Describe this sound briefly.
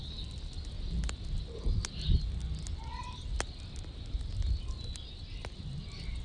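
Outdoor ambience: wind rumbling on the microphone.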